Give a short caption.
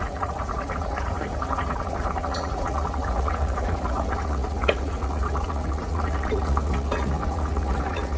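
Pot of pork rib stew simmering on a gas stove while chunks of zucchini are tipped in and stirred with a wooden spoon: a steady liquid bubbling with scattered knocks of spoon and vegetables against the pot.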